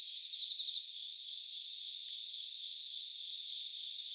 Takano, Ritto City, Shiga Prefecture, Japan - Crickets in Takano Playground
Crickets at night in the trees between Takano Shrine and Takano Playground. Note: Traffic noise was reduced with a high-pass filter in Audacity.
8 September 2013